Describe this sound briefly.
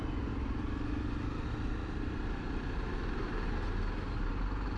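Honda XRE300's single-cylinder engine running at low speed as the bike crawls through dense traffic, with the engines and tyres of trucks and cars close alongside.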